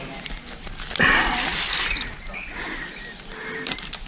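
Climbing gear handled at a bolted anchor: a sharp metal clink about a second in, a second or so of rustling, then a quick run of metallic clicks near the end as a carabiner is worked at the bolt.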